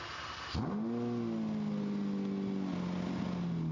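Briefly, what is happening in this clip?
A rear-engined sports car being started: two sharp clicks, a brief crank.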